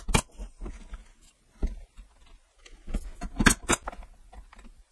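A brad nailer firing twice in quick succession, driving brads into the wooden pieces of a jig. Lighter knocks of wood being handled follow, then a second pair of sharp clicks about three and a half seconds in.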